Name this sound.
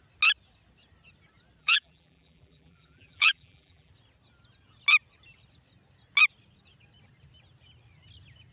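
lapwing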